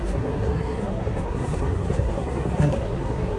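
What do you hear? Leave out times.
Steady engine and road rumble of vehicles on the move, heard from inside a car's cabin while it follows a truck.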